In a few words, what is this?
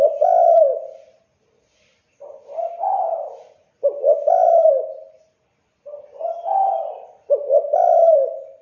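dove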